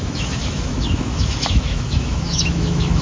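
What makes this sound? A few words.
cat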